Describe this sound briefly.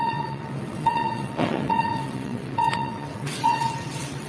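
Patient monitor's pulse beep.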